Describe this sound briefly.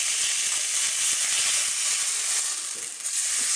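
A beef fillet searing in a hot, lightly oiled pan, the oil sizzling steadily as the underside browns.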